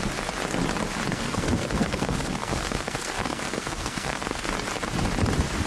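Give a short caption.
Steady rain falling.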